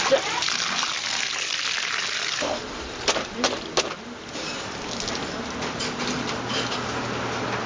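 Water gushing and streaming out of a red plastic colander of rinsed noodles as it is lifted from a basin of water and left to drain. A few sharp knocks come about three to three and a half seconds in, after which the draining is quieter.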